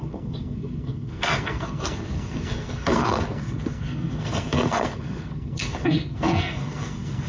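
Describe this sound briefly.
Close-miked eating sounds: chewing and mouth noises.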